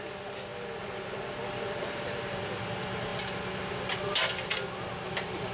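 Engine of the crane lifting the crossing barrier arm, running steadily. A few sharp clanks sound over it, the loudest about four and a half seconds in.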